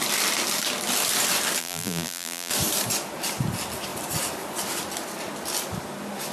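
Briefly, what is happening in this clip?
Shoebox tissue paper crinkling as hands fold it back off the shoes, in three bursts of rustling with a few light knocks between.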